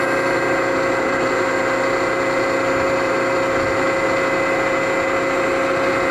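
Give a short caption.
Milling machine spindle running steadily as a 3/4-inch four-flute high-speed steel end mill takes a facing cut across the top of a metal engine-base part. A few short sharp clicks come through.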